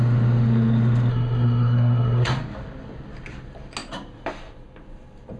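Small metal lathe's motor running steadily while a tailstock drill bores into Delrin, then a sharp click about two and a half seconds in as the motor is switched off and the hum stops. A few light clicks follow as the lathe coasts down.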